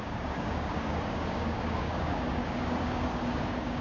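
F450 quadcopter's brushless motors and propellers spinning on the ground without lifting off, a steady whirring noise with a steady hum coming in about halfway through; the flyers take it for a nearly flat battery.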